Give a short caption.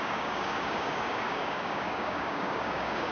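Steady road and wind noise from a moving vehicle, an even rush with no breaks.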